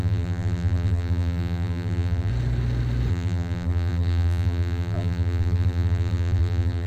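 Egg incubator running with a steady low hum.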